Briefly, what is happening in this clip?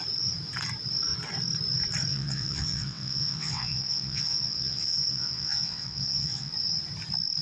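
Insects trilling steadily at one high pitch.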